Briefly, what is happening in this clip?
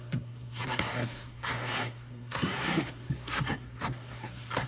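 Wool batt being peeled off the fine wire carding cloth of a Brother hand-crank drum carder: short, irregular scratchy swishes and rasps as the fibres pull free of the teeth. A steady low hum runs underneath.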